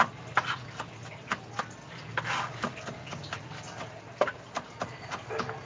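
Kitchen knife chopping on a plastic cutting board: quick, uneven taps about two or three a second as food is minced, one harder chop near the middle, over a low steady hum.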